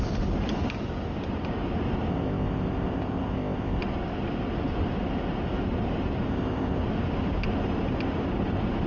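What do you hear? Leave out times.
Steady engine and road noise inside the cabin of a moving vehicle.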